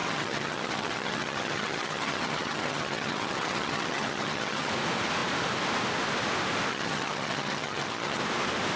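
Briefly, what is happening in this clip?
A steady, even rushing hiss that holds unchanged throughout, with no engine, whistle or other distinct sound standing out.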